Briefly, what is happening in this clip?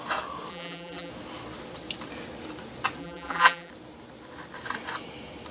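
Razor knife cutting through felt on a wooden board: a dozen or so sharp, irregular clicks and taps as the blade strikes the wood and the steel backing, with soft scraping strokes in between.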